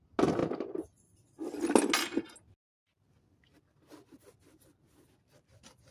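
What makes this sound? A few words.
metal tools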